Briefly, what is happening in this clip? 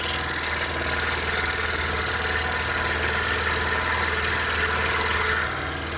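Scroll saw running steadily as its blade cuts a small part out of quarter-inch plywood, with a constant motor hum under the sawing.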